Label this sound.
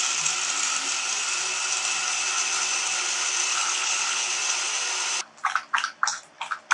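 blender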